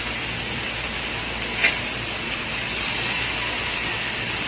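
Chicken pieces and crab sticks sizzling steadily on a round grill pan, with a single sharp click about two seconds in.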